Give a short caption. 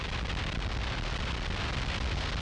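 Harsh noise wall: a dense, unbroken wall of distorted static with a heavy low rumble.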